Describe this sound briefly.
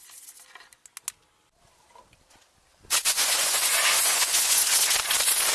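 Sandpaper rubbing over a wooden panel by hand, soft and scratchy with a few sharp clicks.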